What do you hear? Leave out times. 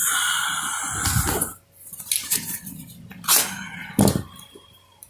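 Objects handled on a tabletop: a sharp click.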